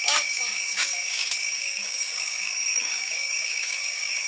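A steady high-pitched chorus of calling frogs and insects, with a few light knocks in the first second and a half.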